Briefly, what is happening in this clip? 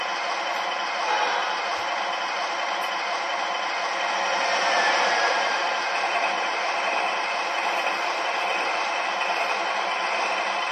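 Steady running sound from a model diesel locomotive's onboard sound system.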